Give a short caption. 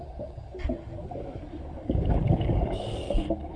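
Scuba breathing through a regulator heard underwater.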